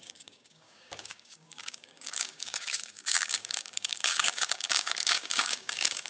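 Foil wrapper of a Bowman Platinum trading-card pack being torn open and crinkled by hand: a dense, crackling rustle starting about one and a half seconds in and lasting some four seconds.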